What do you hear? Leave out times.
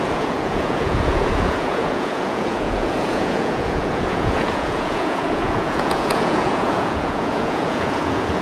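Fast river water rushing steadily over rocks, the river running high with runoff.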